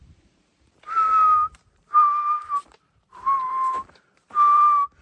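A man whistling a slow tune with his lips, mimicking the wendigo's whistle from folklore: breathy held notes about a second apart, the third lower than the rest, the fifth starting near the end.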